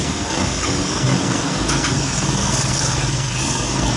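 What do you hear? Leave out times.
Vehicle engines idling and creeping in congested street traffic, a steady engine and road noise.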